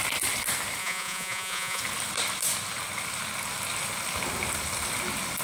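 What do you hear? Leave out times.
Food frying in oil in a pan.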